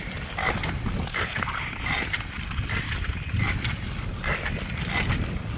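Ice skate blades striding and gliding on lake ice, a scraping hiss with each push repeating about every three-quarters of a second, over a steady low rumble.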